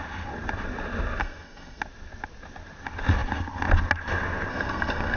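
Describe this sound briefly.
Snowboard sliding down a packed snow piste, its base and edges scraping over the snow, with a low rumble of wind on the microphone.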